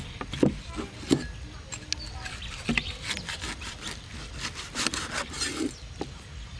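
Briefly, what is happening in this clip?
Cleaver sawing through crispy roast pork belly on a thick wooden chopping board.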